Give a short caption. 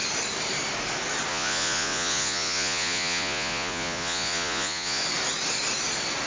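Several 1/10-scale electric RC sprint cars racing on a dirt oval. Their electric motors make a high whine that rises and falls in pitch, several cars overlapping, over steady tyre and track noise.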